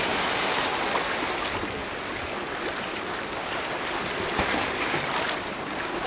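Steady wash of small sea waves, with some wind on the microphone.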